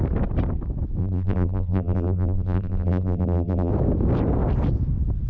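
Strong wind buffeting the camera's microphone on an exposed mountain ridge: a loud, unbroken low rumble with frequent short gusty crackles.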